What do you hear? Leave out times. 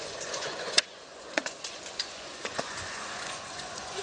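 Skateboard rolling over paving stones and concrete: a steady rolling rumble of the wheels broken by sharp clacks and knocks of the board.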